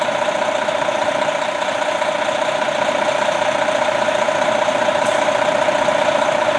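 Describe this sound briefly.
Fire engines idling, under a steady, unbroken high tone.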